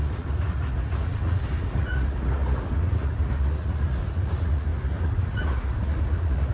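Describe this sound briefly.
Freight cars of a manifest train rolling past at track side: covered hoppers and tank cars, a steady heavy rumble of wheels on rail.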